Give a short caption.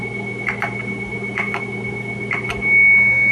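Star Prentice 103-232 acoustic coupler modem in self-test, sending a steady high-pitched tone that it hears back through its own coupler.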